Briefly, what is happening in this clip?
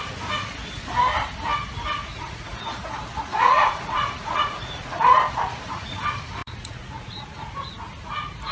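Domestic fowl calling over and over in short honking and clucking notes.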